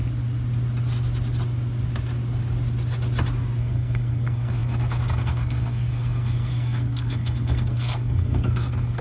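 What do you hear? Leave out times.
Scratching, scraping and rustling on a wire closet shelf holding cardboard and plastic, during play with a Himalayan cat.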